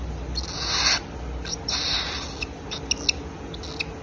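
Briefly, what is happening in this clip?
A young cockatiel being scratched on the head and neck by fingers. Short hissy bursts of rubbing on its feathers come with scattered sharp clicks.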